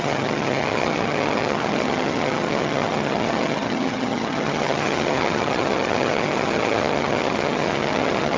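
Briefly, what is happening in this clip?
Ducati Monster 900's air-cooled L-twin engine pulling the bike along a winding road.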